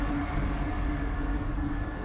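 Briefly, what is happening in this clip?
Wall-mounted hand dryer running, a loud steady rush of blown air with a faint high motor whine.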